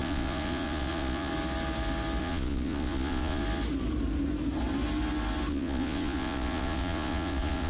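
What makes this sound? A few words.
UTV engine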